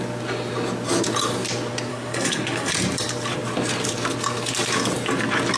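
Irregular small clicks, scrapes and rustles of a sheathed electrical cable's plastic jacket being cut and stripped with a hand tool at a plastic switch box.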